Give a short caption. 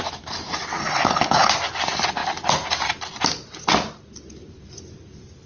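Handling of an earphone box: rustling and scraping as a neckband earphone and its cable are pulled from the box's insert tray, with four sharp clicks of plastic on the box.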